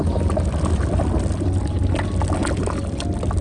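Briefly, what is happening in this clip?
Khash broth of bull head and hooves bubbling in a large metal pot while a wooden spoon stirs and sloshes through it, with small irregular splashes and knocks.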